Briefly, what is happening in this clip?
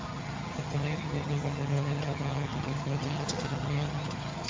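An engine running with a steady low hum, with a few sharp metallic clicks and knocks and people's voices in the background.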